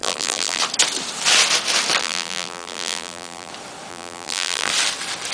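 Bubble wrap crinkling and crackling under a ferret's scrabbling paws, in short bursts of quick clicks: several in the first two seconds, a lull, then another burst near the end.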